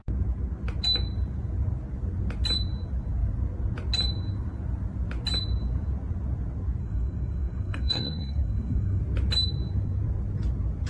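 Ceiling fan beeping six times, one short high beep every second or two with a longer pause midway, typical of a DC fan's receiver acknowledging remote-control commands, over a steady low hum. Two fainter clicks follow near the end.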